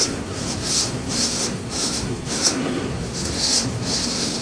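Anthony Esposito Gold Monkey 777 straight razor scraping through lathered stubble on the neck in short strokes, a faint rasp with each stroke, about two a second.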